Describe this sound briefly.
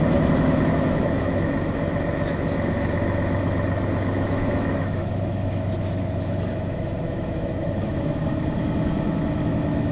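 Diesel engine of a Mercedes-Benz Citaro G articulated city bus, a Daimler OM 457 hLA, running with a steady whine over the engine note.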